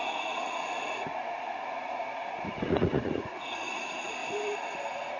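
Steady hiss on the divers' communication line, with faint steady tones that come and go. About two and a half seconds in, a short breath-like rush cuts through.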